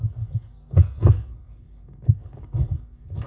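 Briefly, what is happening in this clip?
MGW short-throw shifter lever on a Ford Mustang GT's 5-speed manual gearbox worked by hand, giving a string of knocks and clicks as it is rocked and snapped through the gates.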